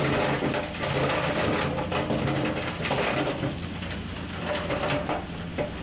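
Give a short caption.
A heavy earthmoving machine's diesel engine running while loose stone tumbles and rattles, with many sharp knocks of rock on rock.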